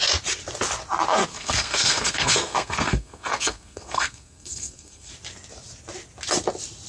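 Paper and plastic sleeve rustling and scraping as a vinyl record is worked out of its sleeve. There is a busy run of short scrapes for about three seconds, then a few scattered ones, with one louder rustle near the end.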